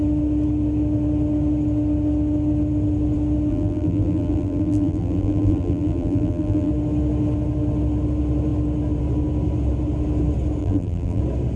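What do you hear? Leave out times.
Hino Selega coach (QRG-RU1ASCA), its straight-six diesel running at a steady, unchanging pitch: a low rumble with a strong steady hum over it.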